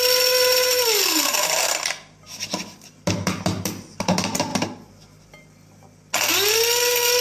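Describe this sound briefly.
Small electric blade spice grinder grinding whole spices, including whole nutmeg.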